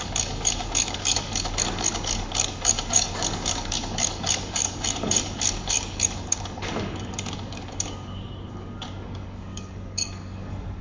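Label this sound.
ratchet wrench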